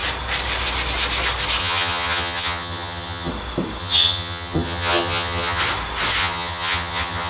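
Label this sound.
paintbrush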